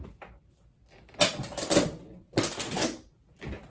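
Clattering clicks and knocks of hard objects being handled and shifted around a desk, in two short bursts, the first about one and a half seconds in and the second about a second later.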